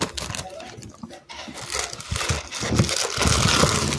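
Clear polyethylene (PE-LD) plastic bag crinkling as hands handle and pull it open. Light, scattered crackles become louder and denser from about one and a half seconds in.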